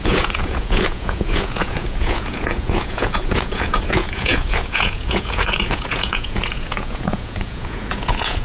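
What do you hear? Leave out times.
Close-miked eating of caramelised kouign-amann pastry: three crisp, crunchy bites through the sugary crust, with steady chewing and small wet mouth clicks in between.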